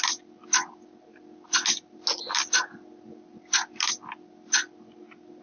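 Computer mouse clicking: about a dozen short, sharp clicks at irregular intervals, some close together in pairs, over a faint steady hum.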